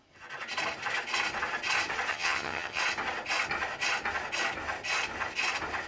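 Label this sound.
pole lathe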